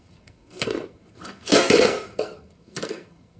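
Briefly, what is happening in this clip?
Hands handling hard plastic containers: irregular clicks, knocks and clatters in short bursts.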